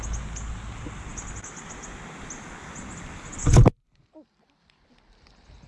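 Low rumbling noise on an outdoor camera microphone, typical of wind or handling, with faint high chirps repeating over it. About three and a half seconds in comes a brief loud thump, and the sound cuts off suddenly to near silence before faint outdoor noise returns.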